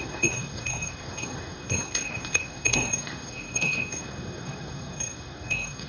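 A hiker's bear bell jingling as its wearer walks, one clear high ring with each step, about two or three times a second.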